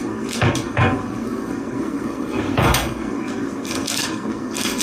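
Metal baking tray being set down and shifted on a glass countertop: a few light knocks, the loudest nearly three seconds in.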